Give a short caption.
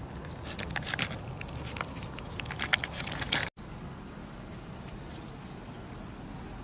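Cat chewing its food close by, with irregular clicking crunches, over a steady high drone of insects.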